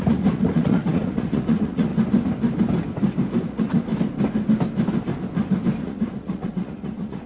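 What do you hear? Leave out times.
GNR VS class 4-4-0 steam locomotive pulling away with its train, a rapid run of exhaust beats and the rattle of the coaches.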